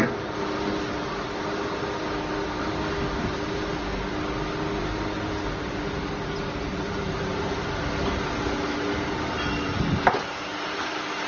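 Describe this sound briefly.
Komatsu PC200 hydraulic excavator's diesel engine running steadily under digging load with a steady hum, as it scoops and swings dirt into a dump truck. Three sharp metal clanks.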